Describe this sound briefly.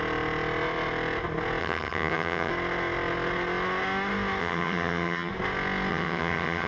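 Race car's engine heard from inside the cockpit, driven hard on a dirt circuit.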